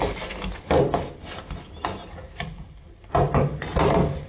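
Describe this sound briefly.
Plastic heat shield on the back of a tumble dryer being unclipped and worked off the metal casing: clusters of plastic clicks, knocks and rattles. There are two runs of them.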